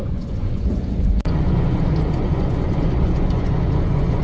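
Fishing boat's engine running steadily, a low rumble, with a brief dropout about one and a half seconds in.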